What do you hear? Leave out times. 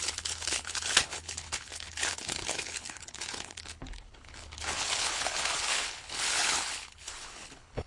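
Foil wrappers of baseball card packs crinkling and tearing open, with cards being handled and set down on stacks, in several bursts with short pauses between them.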